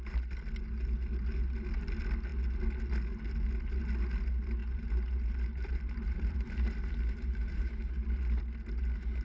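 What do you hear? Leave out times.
Steady wind buffeting and road rumble on a camera mounted on a moving handbike.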